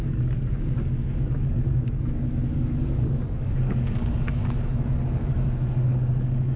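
Car engine running steadily with a low, even hum, a few light clicks near the middle.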